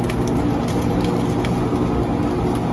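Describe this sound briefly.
Electric sugarcane-juice press running with a steady, even motor hum, with light scattered clicks over it.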